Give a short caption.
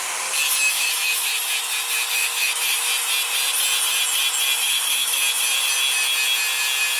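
Angle grinder running steadily, its disc grinding the tip of a hardened car leaf-spring steel bar in repeated passes. The harsh grinding rasp breaks off briefly several times as the disc is lifted, while the motor's whine carries on.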